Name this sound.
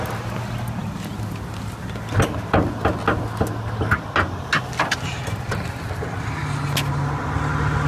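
car engine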